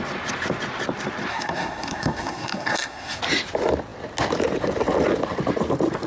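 Phillips screwdriver backing out the screws of a plastic truck door panel: a string of small, irregular clicks and scrapes, with one sharper click about four seconds in.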